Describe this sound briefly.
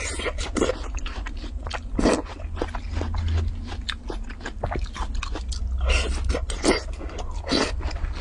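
Watermelon being bitten and chewed close to the microphone: crisp, juicy crunches in quick succession, with a metal spoon scooping the melon flesh.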